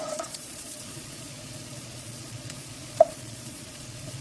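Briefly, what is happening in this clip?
Sliced garlic and ginger frying in sesame oil in a pan, a steady sizzle.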